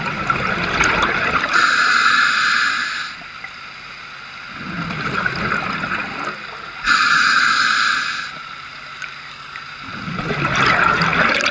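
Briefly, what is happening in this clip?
A scuba diver breathing through a regulator underwater.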